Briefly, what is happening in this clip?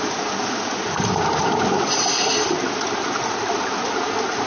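Underwater ambience with scuba regulator breathing.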